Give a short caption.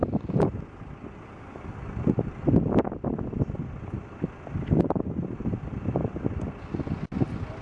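Street ambience: a steady low rumble with indistinct voices talking at a distance, too faint to make out words.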